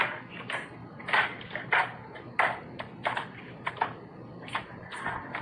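A string of short, sharp clicks or knocks, roughly one to two a second, uneven in loudness.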